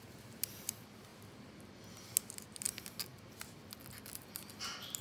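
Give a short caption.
Kitchen knife cutting open a raw sardine along its back on a cutting board.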